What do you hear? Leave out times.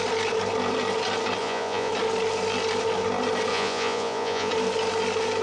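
Small electric motor and gear drive of a miniature DIY concrete mixer turning its drum of wet concrete mix, a steady whine with a gritty rattle.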